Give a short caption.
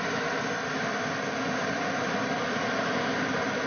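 Model jet's small turbine engine starting up and running with a steady high whine.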